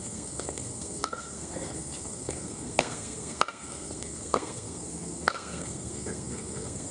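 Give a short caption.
Pickleball paddles striking a plastic ball in a doubles rally.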